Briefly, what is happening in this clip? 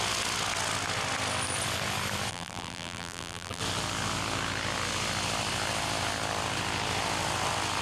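Boeing Stearman PT-17 biplane's Pratt & Whitney radial engine running steadily as the plane taxis on the ground, propeller turning.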